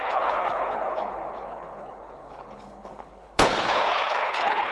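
A precision rifle fires once about three and a half seconds in: a sharp crack followed by a long rolling echo. Before it, the echo of the previous shot dies away.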